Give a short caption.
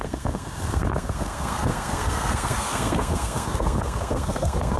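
Wind buffeting the microphone of a camera carried on a moving road bicycle: a loud, low rushing rumble that rises and falls.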